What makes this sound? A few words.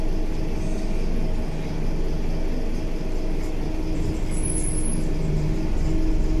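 bus engine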